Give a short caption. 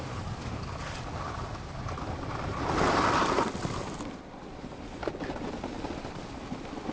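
Skis on snow.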